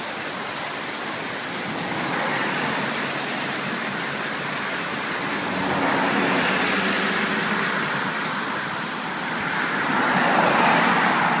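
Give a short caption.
Steady rushing of a fast mountain river running over rocks.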